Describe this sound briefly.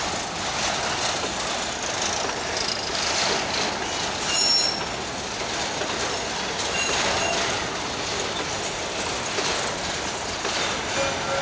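Freight-train boxcars and hopper cars rolling past: a steady rolling noise with the clatter of wheels over the rails. Brief high wheel squeals cut in now and then.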